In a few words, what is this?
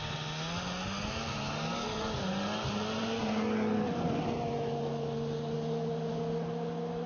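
snowmobile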